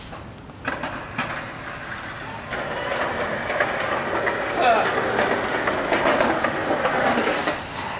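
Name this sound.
voices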